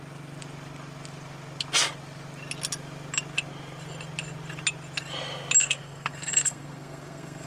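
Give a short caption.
Scattered metal clinks and taps as the steel forcing screw and adapter cups of a C-frame ball joint press are handled and fitted around a ball joint, over a steady low hum.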